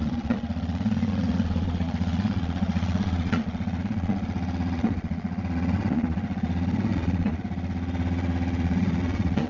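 1961 Panther 650's big single-cylinder engine running at a steady idle, freshly kick-started with the ignition set retarded.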